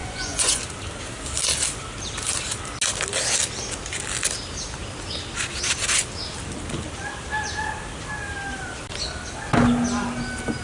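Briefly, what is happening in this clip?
Hand food preparation: papery red onion skins rustling as they are peeled, and knocks as onions are set into an aluminium bowl.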